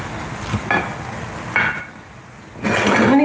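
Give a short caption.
Dishes being handled on a countertop: a serving platter set down and a small ramekin moved onto it. The sound is a series of separate knocks and clinks with a short stretch of scraping and handling.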